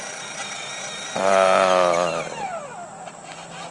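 Electric motor whine of a child's battery-powered ride-on toy ATV as it turns off the driveway onto grass. A louder steady-pitched tone swells for about a second in the middle, and the whine falls in pitch near the end.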